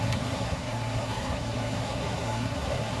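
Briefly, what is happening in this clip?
A portable electric fan running with a steady hum made of several held tones.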